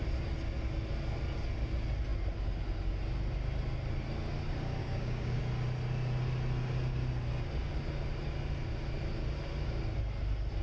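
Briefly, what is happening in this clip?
ATV engine running at road speed with wind and tyre noise, its hum easing off and picking up again as the speed changes.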